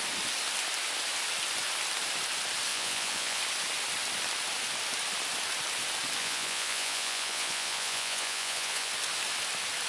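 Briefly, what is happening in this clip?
Heavy rain pouring steadily: a loud, even hiss of rain falling on foliage and grass.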